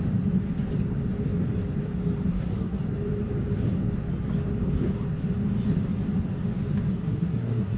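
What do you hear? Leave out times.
Amtrak Cascades passenger train running at speed, heard inside the passenger car: a steady low rumble of wheels on rails with a faint steady hum and a few light clicks.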